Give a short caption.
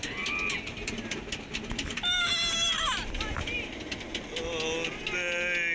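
Goliath roller coaster's chain lift climbing, its anti-rollback clicking in rapid, evenly spaced ticks. High-pitched voices of riders call out over it a few times.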